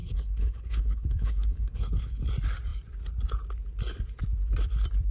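A small metal hand trowel digging for clams in wet, shelly gravel and sand: rapid, irregular crunching scrapes and clicks as grit, stones and shells are dug and pushed aside, over a steady low rumble.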